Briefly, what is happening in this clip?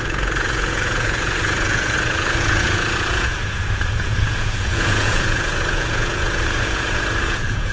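Go-kart engine running as heard from an onboard camera on the kart, its pitch rising with throttle at times, under a steady rush of air and spray noise.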